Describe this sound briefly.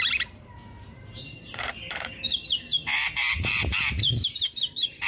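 Javan myna chattering and squawking nonstop: rapid runs of harsh calls, clicks and whistles.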